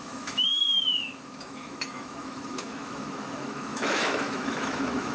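Sounds of a 5-inch-gauge live-steam BR 50 locomotive being fired up: a steady hum with a few light metal clinks. A high tone that rises and falls comes about half a second in, and a short hiss about three and a half seconds in.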